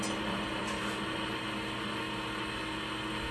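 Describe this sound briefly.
Keurig K-Compact single-serve coffee maker humming steadily as a brew cycle starts, with a few faint clicks.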